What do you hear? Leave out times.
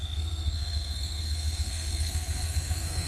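Freight train passing.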